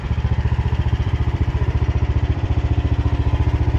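Engine of a small hydraulic machine idling steadily with an even, fast chugging beat.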